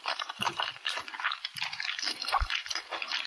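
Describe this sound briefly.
Close-miked eating sounds of chewing seaweed-coated rice balls and marinated raw shrimp: a dense run of small mouth clicks.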